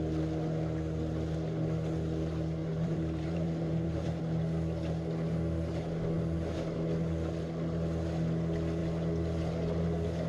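Small outboard motor driving a boat at steady cruising speed, its engine note constant throughout, with water rushing and splashing along the hull.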